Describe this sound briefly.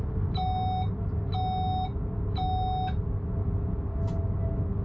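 Cab of an SBB ICN tilting electric train (RABDe 500) running at speed: steady rumble of the wheels and running gear with a steady electric traction hum.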